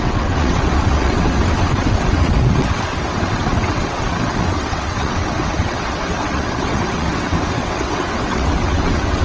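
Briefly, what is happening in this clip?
Mobile crane's diesel engine running under load as it swings a steel truss bridge, its low rumble rising and falling.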